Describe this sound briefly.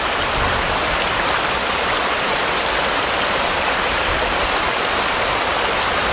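A mountain stream running with a steady rush of water.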